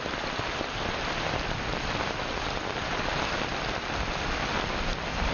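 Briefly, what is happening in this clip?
Heavy rain falling steadily on a paved lane, roofs and foliage: a dense, even hiss with no letup.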